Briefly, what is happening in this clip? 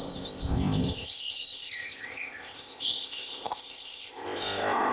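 A cow mooing.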